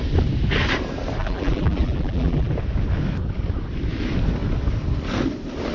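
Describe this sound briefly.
Wind rushing over the microphone of a camera worn by a snowboarder riding downhill, mixed with the board sliding and scraping over the snow.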